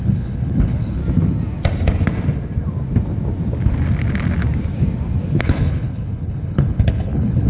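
Aerial fireworks shells bursting: a series of sharp bangs, the loudest about five and a half seconds in, over a steady low rumble.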